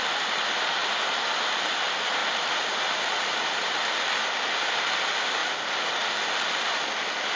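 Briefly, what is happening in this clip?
Handheld gas torch burning on a low blue flame with a steady hiss while it heats a terminal lug.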